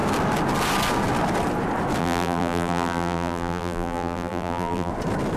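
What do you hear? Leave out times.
Rocket engine noise from the Starship Super Heavy booster's 33 Raptor engines climbing away after liftoff.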